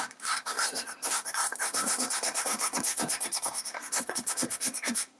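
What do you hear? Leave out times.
Hand-sanding painted wood with sandpaper.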